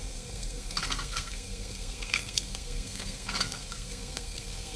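Minced meat frying in a pan, a soft steady sizzle, with a few short scrapes and clinks of a spoon against the pan about one, two and a half and three and a half seconds in.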